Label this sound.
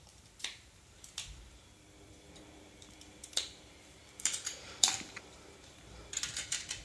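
Lego bricks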